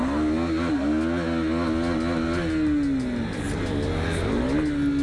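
KTM RC 390's single-cylinder engine revving up and down under throttle. Its pitch falls away about halfway through, then picks up again and holds steady near the end.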